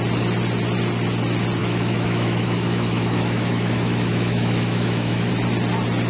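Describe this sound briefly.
A light propeller aircraft's engine and propeller running steadily, heard inside the cabin as a low, even hum with a rush of air noise over it.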